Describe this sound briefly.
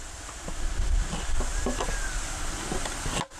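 Knife scoring slits into a whole catla fish on a steel plate: a series of sharp, irregular clicks and taps as the blade cuts through the skin and knocks against the metal plate.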